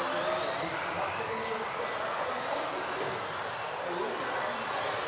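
Several 1:10 electric off-road RC buggies with modified brushless motors racing together. Their motors whine in high tones that rise and fall as they accelerate and brake, over a steady rush of tyre and drivetrain noise.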